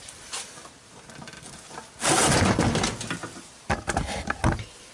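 Handling noise from the rusty metal table of an old bench drill press. A burst of scraping noise comes about two seconds in, then several sharp knocks a second or so later.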